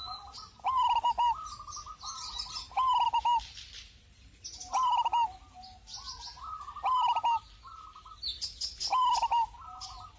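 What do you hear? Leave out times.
Perkutut (zebra dove), a local wild-caught bird of the Pulanggeni type, singing over and over.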